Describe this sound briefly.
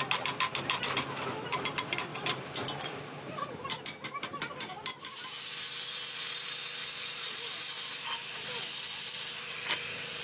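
Handheld angle grinder cutting and grinding a steel truck brake-shoe plate.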